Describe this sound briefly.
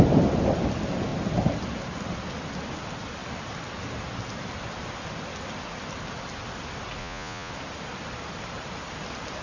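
Steady rain with thunder.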